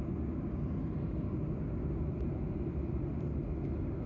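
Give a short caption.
Steady cabin noise of a Boeing 737-800 in cruise: an even, low rumble of engine and airflow noise with no change in level.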